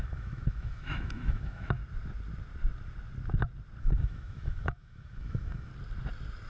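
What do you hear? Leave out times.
Wind rumbling on the camera's microphone, with a dozen or so sharp knocks and taps scattered through.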